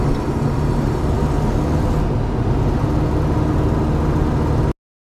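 Off-road vehicle engine running steadily under a heavy low wind rumble on the microphone, cutting off abruptly about four and a half seconds in.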